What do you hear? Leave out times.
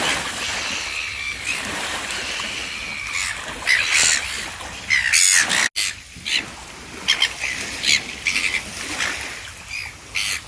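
A flock of red-billed gulls calling and squabbling, with many short, harsh squawks overlapping one another throughout.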